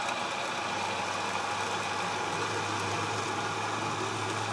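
Oster countertop blender running at a steady speed, puréeing canned beans into a liquid.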